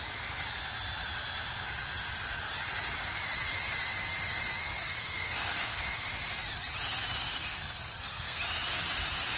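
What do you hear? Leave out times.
Cordless drill spinning a scrub-brush attachment against an alloy wheel: a steady motor whine over brushing noise.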